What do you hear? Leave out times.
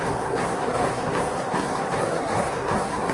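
Treadmill running under a jogger: steady belt and motor noise with a faint whine, and the footfalls striking the deck in an even rhythm.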